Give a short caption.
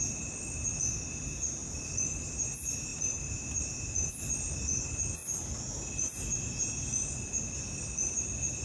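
Night insects calling in forest.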